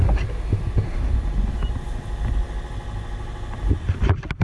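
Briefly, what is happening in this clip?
Deep steady rumble of wind and sea motion on the microphone aboard a sailboat under sail offshore.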